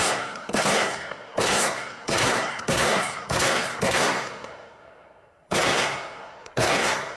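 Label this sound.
rifle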